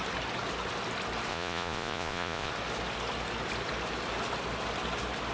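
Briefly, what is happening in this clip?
Shallow water running steadily over rocks in a small stream, rushing and splashing.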